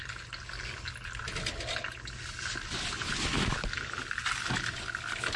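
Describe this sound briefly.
Copper refrigerant line being cut with a hand tubing cutter: light scraping with a few sharp clicks.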